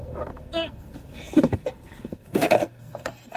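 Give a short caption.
Clicks and knocks of a rigid perfume presentation box being opened and handled.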